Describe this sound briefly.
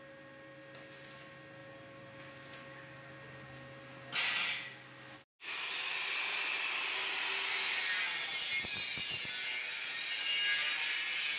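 Electric arc welding on steel railing fittings: a steady electrical hum with two short crackling bursts from the arc.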